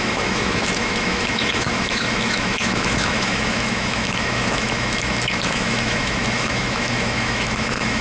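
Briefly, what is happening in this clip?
Siamese cat chewing and biting wheatgrass blades, with irregular small clicks of the bites.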